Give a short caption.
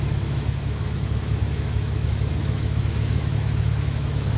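Ski boat's engine running at a steady throttle while towing a water skier, a low steady drone, with the rush and hiss of water and spray from the wake over it.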